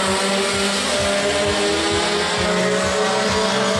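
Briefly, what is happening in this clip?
Several two-stroke racing kart engines accelerating together, their pitch rising steadily as they pull out of a corner.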